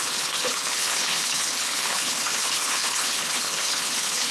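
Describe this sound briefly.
Meatballs sizzling in hot oil in a cast-iron skillet: a steady frying hiss with a few faint pops scattered through it.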